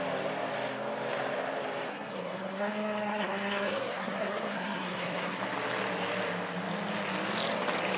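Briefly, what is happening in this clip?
Several dirt-track modified race cars' engines running hard around the oval, their pitch rising and falling as they accelerate down the straights and lift for the turns.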